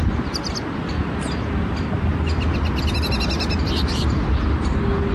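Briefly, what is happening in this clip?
Caged songbirds, one of them a linnet hybrid, giving short high chirps.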